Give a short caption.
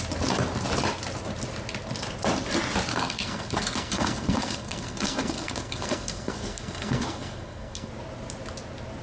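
Duct-taped, plastic-wrapped packaging being cut with a Benchmade knife and torn open: irregular crackling, rustling and sharp clicks of tape and plastic.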